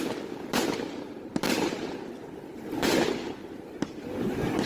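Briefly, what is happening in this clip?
Aerial fireworks firing in quick succession.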